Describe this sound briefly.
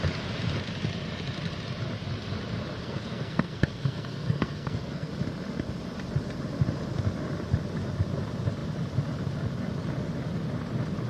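N-gauge model railway camera car running along the track: a steady whirring rumble of its small motor and wheels on the rails, with occasional sharp clicks of wheels crossing rail joints.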